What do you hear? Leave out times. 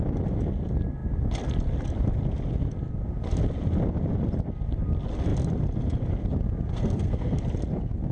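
Wind buffeting the microphone of a camera on a mountain bike riding fast down a gravel trail. Under it, the tyres run on gravel, and the bike rattles and clacks over bumps and jumps many times.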